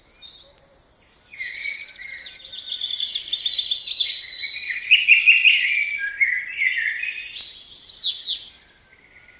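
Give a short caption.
Several songbirds singing, with overlapping trills and chirps and short pauses between phrases.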